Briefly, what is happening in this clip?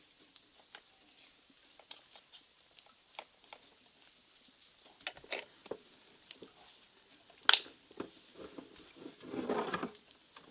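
Irregular taps, clinks and scrapes of kitchenware being handled, with a few sharper knocks.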